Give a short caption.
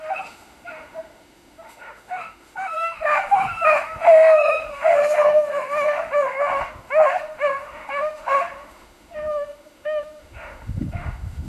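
A pack of beagles baying while running a rabbit's track, many voices overlapping in a steady chorus of bays.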